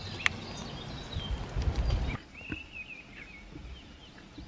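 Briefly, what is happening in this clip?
Songbirds singing in woodland: many short chirps and repeated high trills from several birds.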